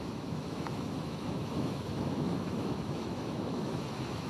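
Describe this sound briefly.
Steady low rushing noise, like wind buffeting the microphone.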